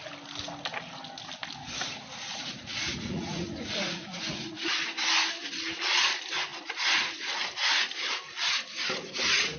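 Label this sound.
scrubbing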